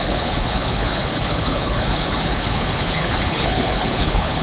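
Gas burner flame rushing steadily as it heats the hot glass on the blowpipe: a loud, even noise that does not change.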